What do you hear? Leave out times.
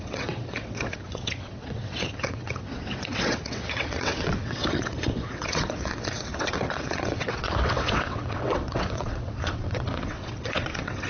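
A person chewing and biting food close to the microphone.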